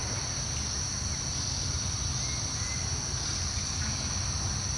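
Steady, high-pitched chorus of insects with a low background rumble, and a few faint short chirps about two and a half seconds in.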